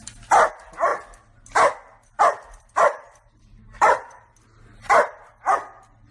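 A dog barking at a parrot: about nine short, sharp barks, irregularly spaced half a second to a second apart.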